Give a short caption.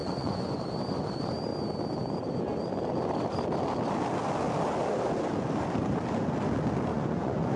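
Wind buffeting the microphone over rushing water from a patrol ship under way at sea.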